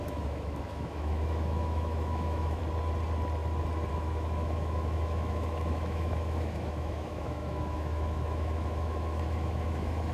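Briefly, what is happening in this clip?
ATV engine running steadily while riding along a dirt trail, with a strong low rumble.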